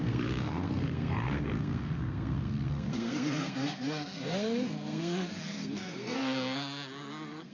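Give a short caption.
Motocross dirt bike engines revving up and down on the track, the pitch climbing and dropping again and again as the riders throttle through jumps and corners.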